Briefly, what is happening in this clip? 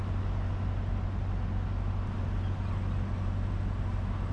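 A vehicle engine idling, a low, even hum, over a steady haze of traffic noise.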